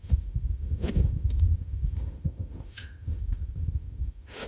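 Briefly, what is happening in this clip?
Scattered knocks and scrapes of a mattock digging into dry, stony earth, against a low gusting rumble.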